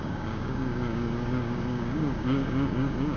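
Steady low rumble of a car cabin while the car waits in traffic. Over it, a low voice sings a slow tune in long held notes that waver and bend about halfway through.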